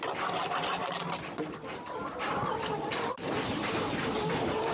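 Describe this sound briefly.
Chickens clucking and calling.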